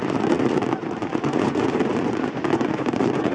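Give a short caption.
A dense fireworks barrage: a loud, steady wall of crackling from many low shells and crackling stars bursting at once.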